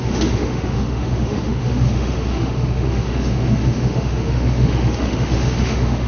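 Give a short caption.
Truck driving at motorway speed, heard from inside the cab: a steady low rumble of engine and road noise.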